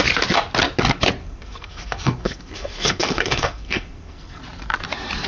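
Tarot cards being shuffled by hand: a quick run of crisp card clicks for about two seconds, then a few scattered flicks that stop about three and a half seconds in.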